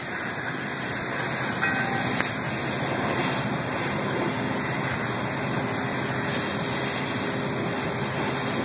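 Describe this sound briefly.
Steady high hiss of a cutting torch working through the steel tank of a water tower.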